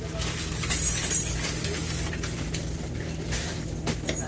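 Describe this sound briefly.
Kittens playing on carpet: scattered soft scuffles, patters and rustles of paws and toys, over a steady low hum.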